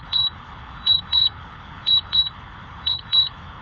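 DJI drone remote controller beeping a high double beep about once a second, over a steady hiss: the return-to-home alert sounding while the drone descends to land.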